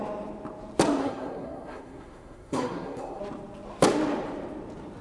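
Tennis ball being hit back and forth in a rally: four sharp pops about a second and a half apart, each echoing in the large indoor tennis hall.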